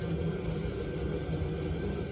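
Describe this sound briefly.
Steady low rumble with a faint hum, unchanging throughout, with no distinct knocks or clicks.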